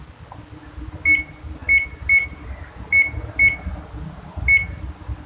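Ricoh 2051 copier's touch-panel key beep: six short, high beeps at the same pitch, irregularly spaced, one for each tap of the scroll-down button on the operation panel.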